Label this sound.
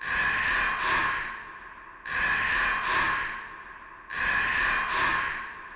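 sound loop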